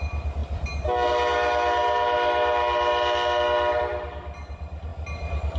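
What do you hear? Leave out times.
Nathan K5LA five-chime air horn on an EMD SD40 diesel locomotive sounding the grade-crossing signal: long, long, short, long.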